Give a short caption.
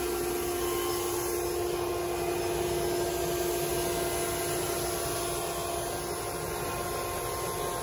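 Flatbed CNC router running, its spindle cutting a black sheet as the dust-shoe head moves over it. The sound is a steady whine of several tones over a constant rush of noise.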